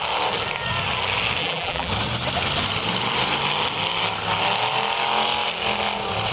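V8 engines of several demolition derby cars running loud and revving, their pitch rising and falling as the cars push against each other.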